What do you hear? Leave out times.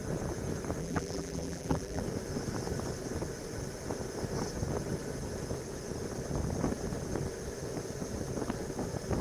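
Wind rumbling over a bike-mounted camera's microphone on a fast road-bike descent at about 40 km/h, mixed with steady tyre and road noise and small irregular rattles and clicks from the bike. A faint steady high whine sits over it throughout.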